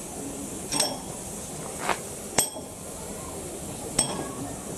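Four sharp metallic clinks, each with a brief ring, about a second apart and the third the loudest, over a steady hiss around a standing steam locomotive.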